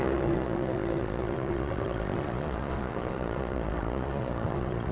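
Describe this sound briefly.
Forklift working beside an empty flatbed trailer: a steady low engine rumble.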